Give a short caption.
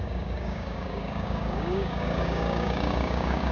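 Go-kart engines running on the circuit: a steady, loud drone, with faint rises and falls in pitch as the karts accelerate and pass.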